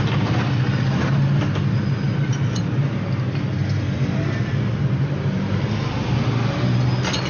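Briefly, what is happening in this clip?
Metal clicks and knocks from a Royal Enfield front fork leg being handled and worked by hand.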